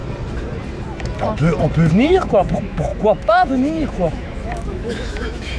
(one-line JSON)
{"date": "2011-06-04 16:27:00", "description": "Brussels, Place de Moscou, Real Democracy Now Camp, the kitchen", "latitude": "50.83", "longitude": "4.35", "timezone": "Europe/Brussels"}